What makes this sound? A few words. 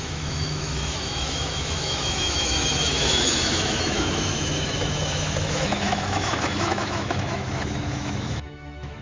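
model jet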